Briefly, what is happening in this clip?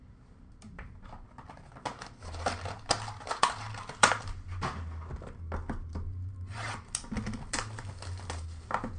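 Plastic shrink-wrap being torn and crinkled off a sealed box of hockey cards.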